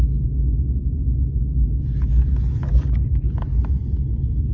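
A picture book's paper page being turned, a rustle with a few soft clicks from about two seconds in, over a steady low background rumble.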